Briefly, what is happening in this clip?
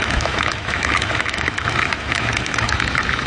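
Steady rush of wind and wet road noise while riding a motorcycle through rain, with a dense crackle of raindrops striking the camera.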